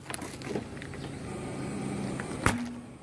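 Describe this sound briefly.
Car tyre rolling slowly over asphalt and crushed food packets.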